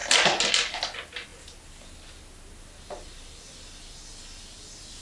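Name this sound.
marker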